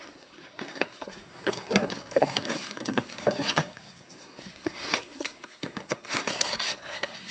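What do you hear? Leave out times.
Handling noise as gloved hands rummage through clothes and small boxes in a suitcase.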